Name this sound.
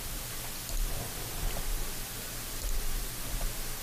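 computer mouse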